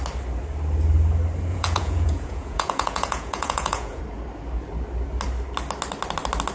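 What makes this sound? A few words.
relay clicks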